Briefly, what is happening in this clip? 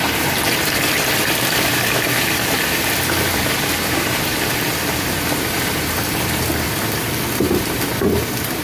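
Raw potato strips for French fries sizzling as they go into hot oil in a pot.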